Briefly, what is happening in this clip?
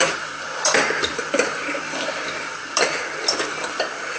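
Electric hand mixer with twin wire beaters whipping cream with a milk, yolk and sugar custard in a glass bowl: it runs in two short bursts.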